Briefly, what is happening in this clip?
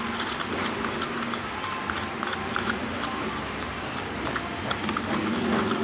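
A plastic spoon stirring a thick, grainy toothpaste-and-sugar paste in a plastic cup, with rapid small clicks and scrapes against the cup.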